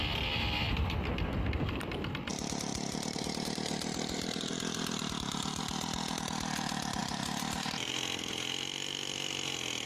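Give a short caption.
Small 50cc engine of a motorized bicycle running with a rapid buzzing.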